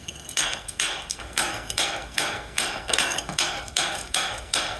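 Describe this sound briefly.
Clinks and knocks of a hoist chain and pulley as a heavy anvil is lowered onto a stone block.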